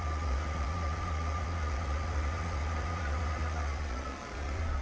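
1997 Saturn SL1's 1.9-litre four-cylinder engine idling steadily at full operating temperature. About four seconds in, its note dips briefly and shifts.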